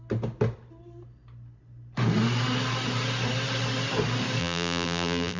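Countertop blender: a couple of knocks as the jar is seated on the base, then the motor starts with a rising pitch and runs loudly for about three seconds, pureeing a watery chipotle-pepper sauce, before winding down near the end.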